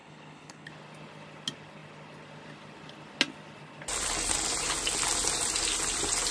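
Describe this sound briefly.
Thick slabs of tofu sizzling as they fry in plenty of hot cooking oil in a nonstick frying pan.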